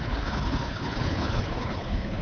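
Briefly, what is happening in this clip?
Heavy tri-drive Kenworth T880 slinger truck's diesel engine pulling out onto the road and driving past.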